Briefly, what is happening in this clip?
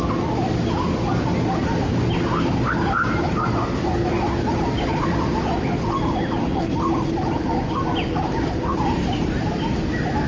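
Outdoor bird chatter.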